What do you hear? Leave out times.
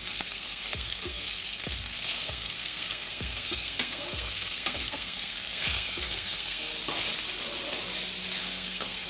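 Ivy gourd pieces sizzling in hot oil in a kadai, stirred with a perforated steel spatula that scrapes and clicks against the pan.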